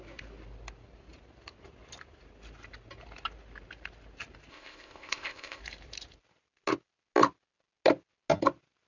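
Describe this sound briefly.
Clear slime being worked by hand, giving sharp sticky clicks and pops.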